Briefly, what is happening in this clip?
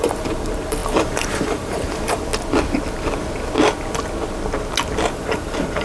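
Close-up eating sounds of a Korean-style corn dog coated in crunchy fry chunks and panko crumbs.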